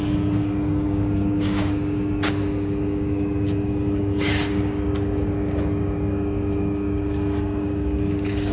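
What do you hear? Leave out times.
Collet BFF100 horizontal boring machine running, its drive giving a steady hum with a few fixed pitches.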